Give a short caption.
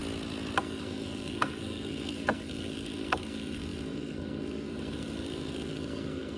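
Two-stroke chainsaw cutting into a large tree trunk.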